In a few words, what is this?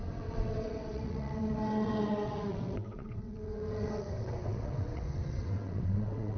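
kart engine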